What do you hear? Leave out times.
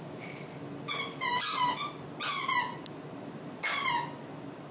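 Squeaker in a plush octopus dog toy squeaking over and over as a goldendoodle puppy chews and shakes it: short, high squeaks in irregular clusters, often two or three in quick succession, with a few brief pauses.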